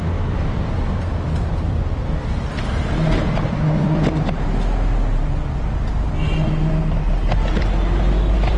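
Street traffic: car and city bus engines running close by, over a steady low rumble, with a deeper engine hum swelling twice.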